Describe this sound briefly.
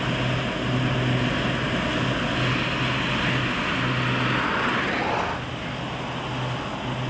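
Peat loading plant machinery running steadily, with a low droning hum that swells and fades unevenly.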